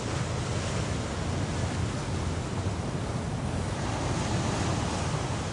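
Steady wash of sea surf with wind.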